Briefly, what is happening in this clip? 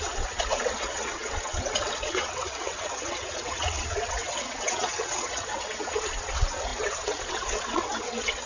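Shallow creek trickling and babbling over stones, faint and steady, with small splashes here and there.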